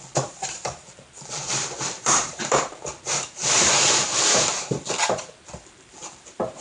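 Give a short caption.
Panels of a flat-pack wooden tray holder being handled and fitted together: a run of light wood-on-wood knocks and clicks.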